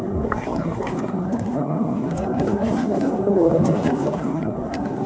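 Underwater water rush of an otter swimming, with scattered bubbly crackles and a swell about two-thirds of the way through.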